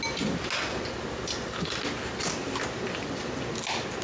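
Crab leg shells cracking and snapping as they are broken open and bitten into, with two sharp loud cracks, one about a second in and one near the end, among smaller clicks.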